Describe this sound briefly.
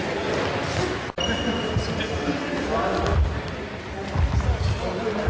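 Free sparring in a sports hall: scattered dull thuds of stepping feet and bodily contact on a wooden floor, with people talking in the background.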